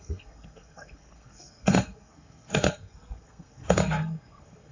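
Three quiet computer mouse clicks, about a second apart, over faint background hiss.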